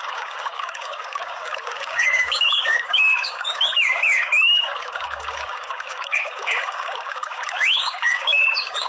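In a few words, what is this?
thrush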